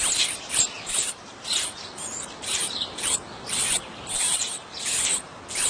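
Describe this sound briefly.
Sanhaço (Thraupis tanager) nestlings begging with rapid high-pitched chirps.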